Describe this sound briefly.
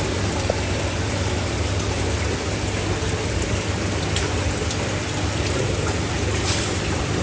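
Steady splashing water noise over a low, steady hum.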